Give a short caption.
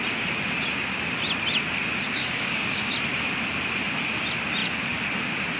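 Steady hiss of rain, with short, high bird chirps scattered through it in a few loose runs.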